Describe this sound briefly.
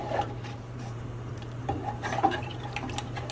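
A wooden spatula stirring thick hibiscus syrup in an aluminium pot, with scattered scrapes and light knocks against the pot, while the added sugar dissolves as the syrup heats. A steady low hum runs underneath.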